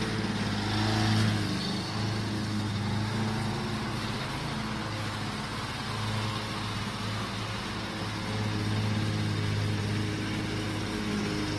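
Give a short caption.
A walk-behind push lawn mower's engine running steadily while being pushed across the grass.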